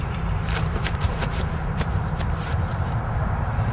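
Quick running footfalls on grass from a sprint start, short sharp strikes several a second beginning just under a second in, over a steady low outdoor rumble.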